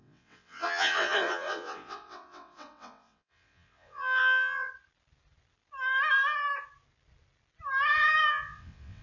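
Domestic cat meowing: three long, drawn-out meows, each about a second, after a short burst of noise early on. Low thumping follows near the end.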